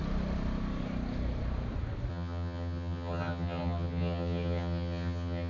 農學市集, Da’an Dist., Taipei City - Agricultural Market
Agricultural Market
Binaural recordings
Sony PCM D100+ Soundman OKM II
Taipei City, Taiwan